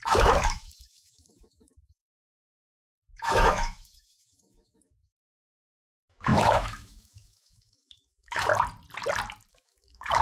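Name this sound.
splash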